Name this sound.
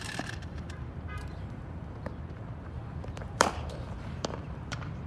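cricket bat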